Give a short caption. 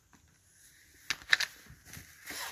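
Hard plastic toy ball shells and a small plastic doll being handled.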